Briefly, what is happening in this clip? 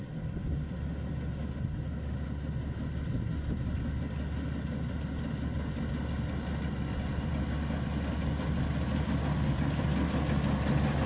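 Maxxi Bimo 102L combine harvester running steadily as it cuts and threshes rice.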